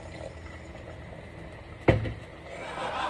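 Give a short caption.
Water at a rolling boil in an uncovered stainless steel stockpot.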